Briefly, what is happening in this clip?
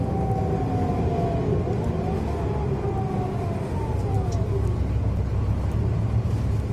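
Interior sound of a NABI 416.15 transit bus with a Caterpillar C13 ACERT diesel and ZF Ecomat six-speed automatic, heard from the rear seats.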